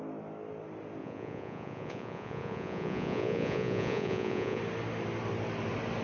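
Passing road traffic: one vehicle's engine fades away at the start, then another approaches and goes past about three and a half seconds in.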